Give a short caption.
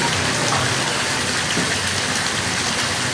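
Small waterfall splashing steadily into a pool.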